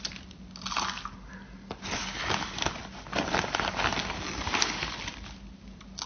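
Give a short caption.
A plastic bag of potting soil crinkling as soil is poured from it into plastic seedling cups, with the rustle of the soil. It comes in short spells with brief pauses.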